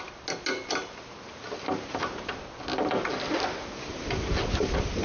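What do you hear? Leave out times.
Irregular sharp metallic clicks from a hex driver turning a galled stainless steel bolt back and forth under pressure, the seized threads catching and slipping.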